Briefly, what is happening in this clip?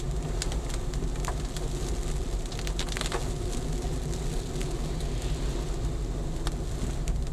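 Inside a car driving in rain, heard through a dashcam's built-in microphone: a steady low road and engine rumble with many raindrops ticking on the roof and windshield.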